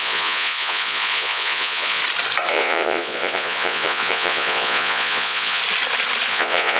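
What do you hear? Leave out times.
Water gushing steadily from a pipe outlet.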